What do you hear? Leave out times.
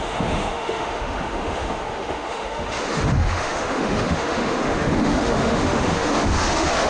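Creek water rushing and splashing around a kayak as it drifts from riffles into whitewater, growing steadily louder.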